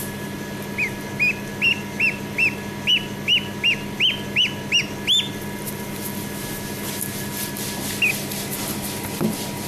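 Newly hatched Khaki Campbell duckling peeping: a quick run of about a dozen short, high peeps, two to three a second, then a single peep a few seconds later. A soft knock follows near the end.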